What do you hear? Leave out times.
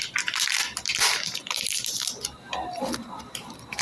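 The thin sealed lid of a Kinder Joy egg's toy half being peeled off.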